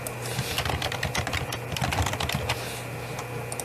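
Typing on a computer keyboard: a quick run of keystrokes starting about half a second in and lasting a little over two seconds.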